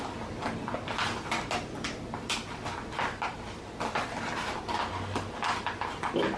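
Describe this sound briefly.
Paper being handled and pressed against a tabletop.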